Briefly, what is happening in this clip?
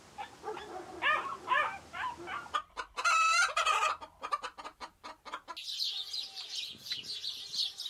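A series of different animal and bird calls, one after another, with many short high chirps.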